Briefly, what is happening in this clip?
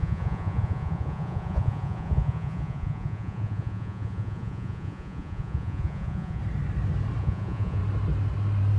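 A 2010 Chevrolet Camaro SS's 6.2-litre V8 heard from inside the cabin while cruising at about 40 mph: a steady low engine and exhaust drone.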